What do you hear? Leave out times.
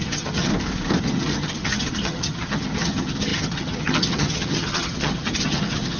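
Heavy rain beating on the roof and windows of a car, heard from inside the cabin, with many sharp single drop hits over a steady hiss.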